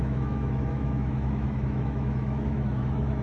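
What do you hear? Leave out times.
Tractor engine running steadily under way, heard from inside the cab, with an even low hum that does not change.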